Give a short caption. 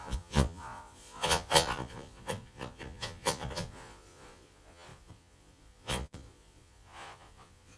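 Irregular light taps, clicks and knocks from a cotton swab poking and scraping in a narrow gap under a wooden board where a cat is hiding.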